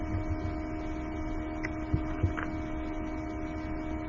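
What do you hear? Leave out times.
Low, steady electrical hum with a few faint clicks.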